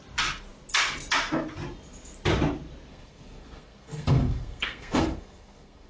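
A series of about seven short knocks and thumps of household objects being handled, the loudest about two thirds of the way through.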